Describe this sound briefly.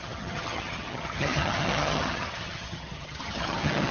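Small sea waves breaking and washing up over a pebble beach, the surf swelling and fading in surges, with some wind rumble on the microphone.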